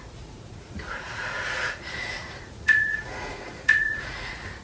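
Interval timer counting down the last seconds of an exercise interval with three short beeps at the same pitch, one a second, starting about three seconds in.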